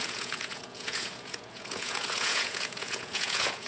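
A plastic mailing envelope crinkling and rustling as hands pull its torn end open, with many small crackles.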